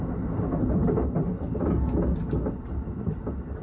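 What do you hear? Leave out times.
Running noise of an electric train heard from inside the carriage: a steady rumble of wheels on rail with irregular clicks and knocks over rail joints and points.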